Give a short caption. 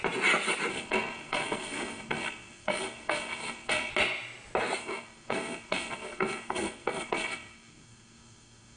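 Chalk writing on a blackboard.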